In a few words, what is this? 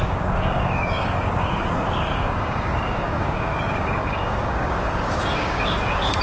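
birds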